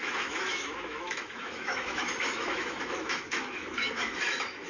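A home's fittings and furniture rattling and knocking during earthquake shaking, with irregular clattering throughout and a voice mixed in.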